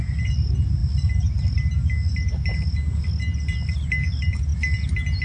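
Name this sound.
diesel locomotive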